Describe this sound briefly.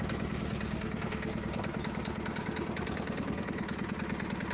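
Yanmar SSA50 small diesel engine running steadily, with a quick, even beat of firing strokes.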